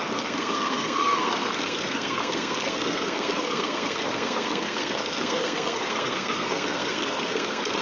Water stream in Parque da Lavandeira recorded with a Sony M10.
Porto, Portugal, 6 May 2021